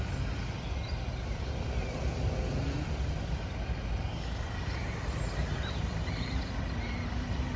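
Steady low outdoor rumble of traffic and wind noise at a railway level crossing, with a few faint high chirps.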